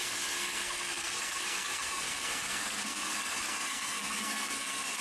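Chinese-made diamond core drill running steadily with a large steel core bit, drilling into the concrete wall of the tank: a steady motor hum with a fairly loud even hiss.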